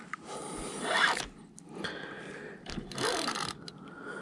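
Spinning reel working against a hooked catfish during the fight: a zipping, scraping reel noise in two spells, from about half a second in to a second and a half, and again about three seconds in.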